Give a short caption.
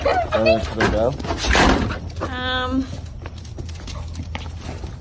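Excited adult Goldendoodles whining while jumping up.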